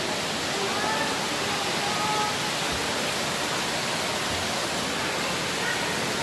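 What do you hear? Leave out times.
Steady rushing of fountain water, an even wash of noise that holds at one level throughout, with faint distant voices briefly in the background.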